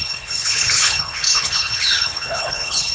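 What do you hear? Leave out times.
Birds chirping in short, scattered calls over a steady, high-pitched insect drone, all faint.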